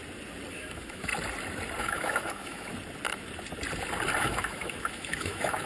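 Water lapping and splashing against a kayak's plastic hull as it is paddled along a river, with small irregular splashes and one sharp tap about three seconds in.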